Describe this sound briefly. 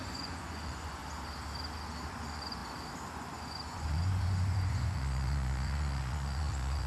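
Crickets chirping in a steady, regular high pulse.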